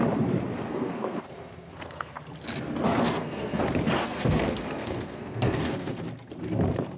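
Plastic hull of a Crescent fishing kayak dragged along a dirt trail and onto rocks at the creek edge: a dense, loud scraping that thins out after a second or so, then several separate scrapes and knocks in the second half.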